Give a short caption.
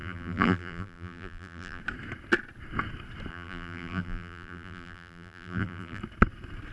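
Footsteps on crusty snow and dirt, with a loaded plastic ice-fishing sled scraping over the ground on its tow rope and jacket fabric rubbing close to the microphone.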